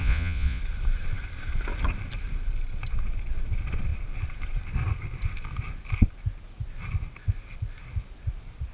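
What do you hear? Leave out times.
Mountain bike descending a rough trail, heard from a camera mounted on the bike or rider: wind rushing over the microphone and tyres rumbling over dirt, with clattering and sharp knocks as the bike hits bumps.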